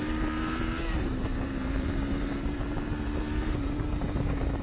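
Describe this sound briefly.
Suzuki GS500 motorcycle's air-cooled parallel-twin engine accelerating through the gears.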